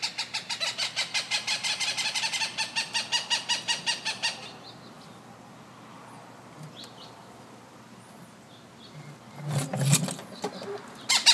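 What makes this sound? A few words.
hawk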